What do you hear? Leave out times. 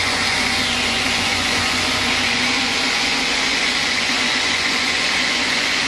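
Band sawmill running steadily, its blade cutting lengthwise through a large log in one continuous pass.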